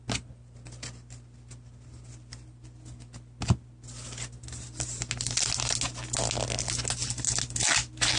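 Plastic trading-card pack wrapper crinkling and tearing as it is handled, starting about three and a half seconds in and getting louder, after a few faint clicks of cards being handled.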